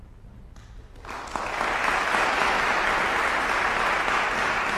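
Audience applauding, starting about a second in and quickly building to a steady level.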